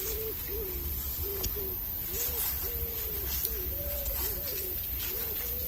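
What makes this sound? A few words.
dove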